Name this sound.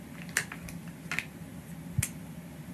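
clicks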